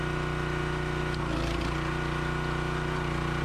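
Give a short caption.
Engine-driven hydraulic log splitter running at a steady speed while its ram pushes logs through the wedge, with wood cracking and splitting now and then.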